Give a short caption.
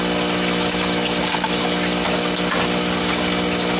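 Steady low electric hum, with scattered light clicks and taps from snail shells and plastic bottles being handled.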